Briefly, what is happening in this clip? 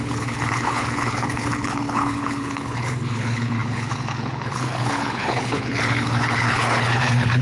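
Pickup truck engine running at low revs as the truck crawls slowly up a rock ledge, with a rough crunching of tyres on grit and rock.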